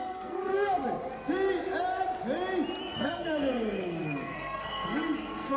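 A ring announcer's voice over the arena PA, declaring the fight result in drawn-out words, with one long falling syllable about three seconds in.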